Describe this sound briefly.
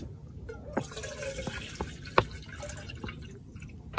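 Water poured from a soft plastic water bottle into a Jetboil cooking cup, running and dripping into the cup. A few sharp clicks come through.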